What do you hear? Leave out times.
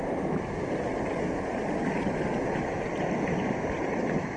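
Whitewater of a waterfall pouring and churning into the pool right around the camera, a loud steady rush.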